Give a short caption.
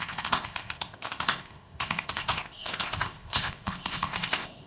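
Typing on a computer keyboard.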